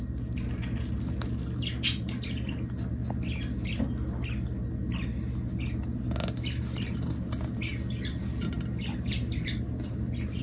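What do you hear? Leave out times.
Fingers rubbing and pressing a vinyl decal down onto a chrome-moly BMX fork leg: short squeaks and scratchy rubs.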